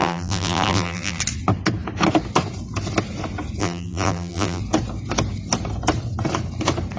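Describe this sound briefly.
Ratchet wrench clicking as it turns a socket on a long extension to back out a bolt.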